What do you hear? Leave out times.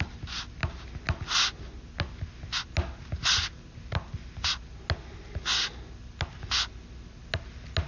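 A stylus tapping and sliding on an iPad's glass screen while handwriting: irregular sharp clicks as the hard tip touches down, between short, light scratchy strokes.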